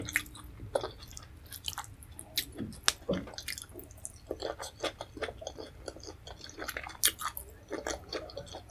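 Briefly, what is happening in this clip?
Close-miked eating sounds: chewing fufu and leafy vegetable soup, with many short wet mouth clicks and smacks.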